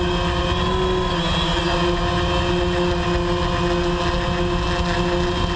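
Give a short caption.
DJI Phantom 3 quadcopter's four motors and propellers in flight: a steady, loud buzzing whine of several tones, its pitch wavering slightly a few times.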